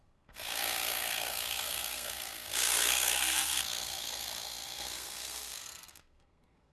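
Cordless electric ratchet with a 9/32 socket running for about five and a half seconds, backing out the screws that hold a factory car radio. It gets louder for about a second around three seconds in.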